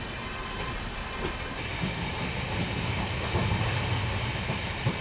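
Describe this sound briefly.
Passenger train rolling out of the station, heard from the coach side: a steady rumble of the coaches on the track.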